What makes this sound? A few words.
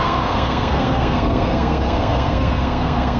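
engine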